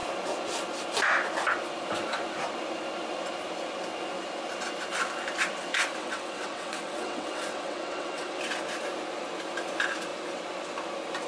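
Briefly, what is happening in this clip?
A kitchen knife cutting tomatoes and bell pepper on a bamboo cutting board, with irregular single knocks of the blade on the wood.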